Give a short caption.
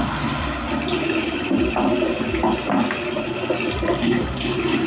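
Bathroom sink tap running, with a few splashes and knocks as water is scooped up to rinse during a wet shave.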